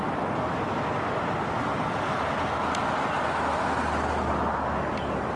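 Steady road traffic noise, with a low engine hum underneath and a couple of faint ticks.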